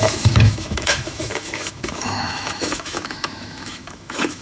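Plastic knocks and clicks from handling a portable radio's case while fitting lithium-ion cells into its battery compartment. A thump about half a second in and a sharp click about a second in are followed by fainter ticks and rustling.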